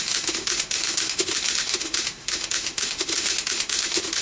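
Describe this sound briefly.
Wide-carriage manual typewriter typed on in fast runs of sharp keystroke clacks, broken by short pauses.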